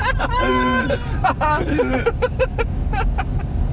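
Laughter inside a moving car's cabin: a long, held laughing cry about half a second in, then quick bursts of laughter, all over the car's steady low road and engine rumble.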